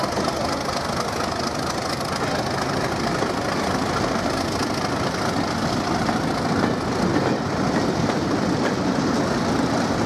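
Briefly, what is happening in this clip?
Class 37 diesel locomotives, with English Electric V12 engines, running past with a rake of test coaches.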